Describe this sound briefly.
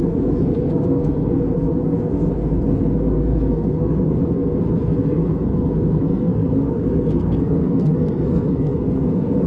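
Jet airliner cabin noise at cruise: a steady low rumble of engines and airflow with a constant hum, heard from inside the cabin by the window.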